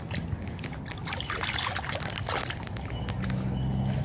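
Yorkshire terrier wading in shallow lake water, with light sloshing and small splashes around its legs. A low steady hum comes in about two and a half seconds in.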